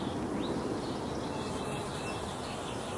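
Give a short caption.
Small birds chirping in short, scattered calls over a steady hiss of outdoor background noise.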